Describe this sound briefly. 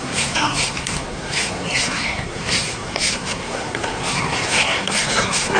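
Hand-held shredding peeler scraping raw pumpkin flesh into thin strands, with quick, evenly repeated rasping strokes.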